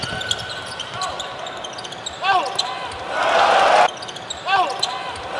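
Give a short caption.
Basketball bouncing on a hardwood court during play, with repeated sharp knocks and short squeaks from sneakers.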